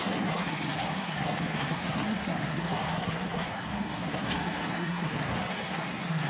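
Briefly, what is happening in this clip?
Steady outdoor ambience on a river: an even hiss of moving water and air over a constant low hum, with a couple of faint ticks.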